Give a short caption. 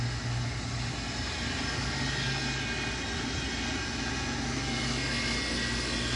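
Van Norman 304 brake drum lathe running: its electric motor and spindle drive give a steady low hum with a slight pulsing flutter.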